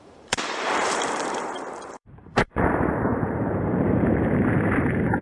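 Double-barrel .410 shotgun firing 000 buckshot into a gallon jug of water: a sharp report about half a second in and a much louder one about two seconds later. Each is followed by a steady hiss, the second cutting off abruptly near the end.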